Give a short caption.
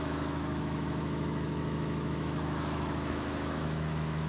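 Fishing boat's diesel engine running loudly inside the engine room: a steady, layered drone.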